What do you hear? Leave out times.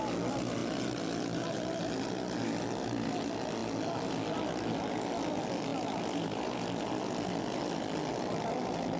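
Several ketinting longtail racing boat engines of the 6–7 horsepower class running flat out, a continuous buzzing drone of overlapping engines whose pitches waver up and down.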